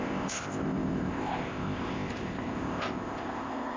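A motor vehicle engine running close by, a loud steady rumble with a low hum, with two sharp clicks about half a second in and about three seconds in.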